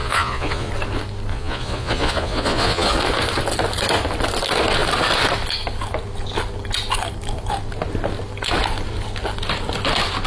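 Close-up crunching and chewing of dry baked oat granola, full of sharp crackly clicks. In the second half a plastic cereal bag crinkles as it is handled.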